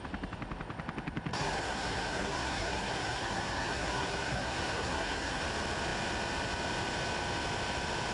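A fast rhythmic chopping sound that cuts off abruptly about one and a half seconds in. It is replaced by the steady, loud roar of a SEAT Leon CUPRA 280 flat out on a long straight, with a steady engine whine over rushing wind and tyre noise.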